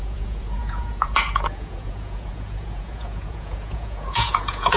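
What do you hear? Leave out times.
Metal spoon clinking and scraping against a glass bowl while stirring sugar into a thick cream.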